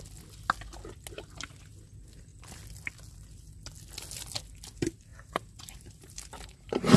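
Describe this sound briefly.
Wet mud squelching and sucking as an arm digs into a crab burrow in a tidal mudflat and scoops out handfuls of mud: irregular wet pops and slaps.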